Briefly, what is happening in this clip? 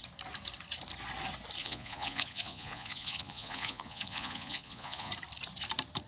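Coconut milk dripping and splashing into a bowl as grated coconut is squeezed by hand, with many small wet splashes.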